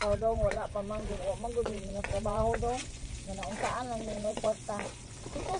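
Metal spatula scraping and clanking against a steel wok, stir-frying chopped onion and garlic that sizzle in hot oil. The scrapes come as a run of wavering squeals with sharp taps between them.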